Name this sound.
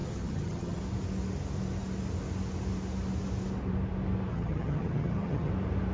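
spray gun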